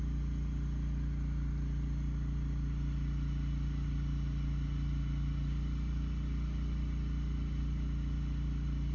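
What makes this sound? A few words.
gas torch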